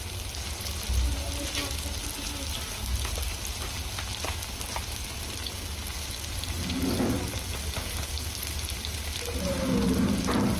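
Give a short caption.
Onion-tomato masala with chilli powder sizzling in a pan while it is stirred.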